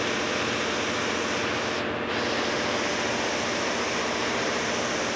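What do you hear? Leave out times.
Multi-head computerized embroidery machine running steadily at about 930 RPM, its row of needle heads stitching: an even, loud mechanical noise with a constant hum under it.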